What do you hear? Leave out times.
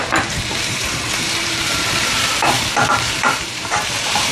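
Chopped vegetables sizzling in a nonstick wok while a steel spatula stirs and scrapes them, with several sharp clacks of the spatula against the pan.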